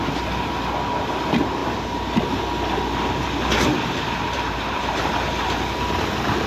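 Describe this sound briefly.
Concrete pump running during a slab pour.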